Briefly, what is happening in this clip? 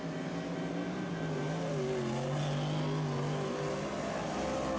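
Several stock car engines racing around a clay oval, each revving up and dropping off as the cars accelerate and back off, their pitches overlapping and shifting.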